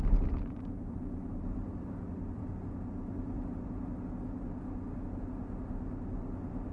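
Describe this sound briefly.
Engine and road noise heard from inside a truck's cab while it drives.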